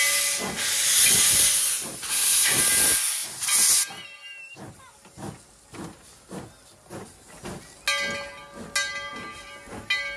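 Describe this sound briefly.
A steam locomotive working.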